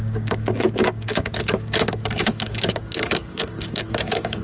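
Quick, irregular clicking and knocking, several strikes a second, of someone climbing a ladder: hands and boots striking the rails and rungs, with harness gear rattling.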